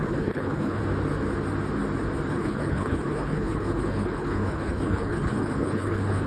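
Soft 8B graphite pencil scratching over drawing paper in shading strokes, over a steady low hum and hiss.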